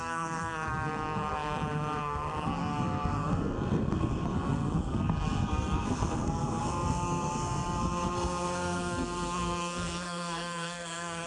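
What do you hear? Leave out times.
Stock Zenoah G260 two-stroke engine of a 46-inch radio-controlled catamaran power boat running fast across the water, a high, buzzing note.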